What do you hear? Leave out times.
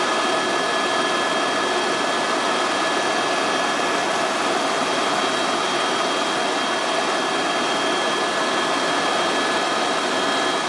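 Helicopter turbine engine and rotor noise in steady cruise, heard from inside the cabin: a steady rushing drone with a constant high whine laid over it.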